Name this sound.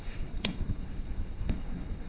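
soldering iron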